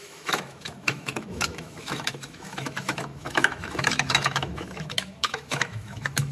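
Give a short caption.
Plastic overload protector and start relay clicking and knocking as they are handled and pushed onto a refrigerator compressor's terminal pins.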